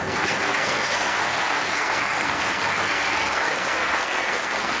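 Audience applauding: dense clapping that breaks out suddenly and keeps up at a steady level.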